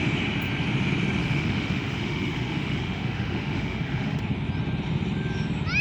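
Freight train of tank wagons behind a BB 303 diesel-hydraulic locomotive, rumbling steadily as it moves away along the track. Near the end a cat starts to meow, a rising, high call.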